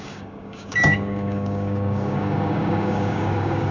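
Panasonic microwave oven control panel beeping as a button is pressed. It beeps again with a click about a second in, and the oven starts, running with a steady hum.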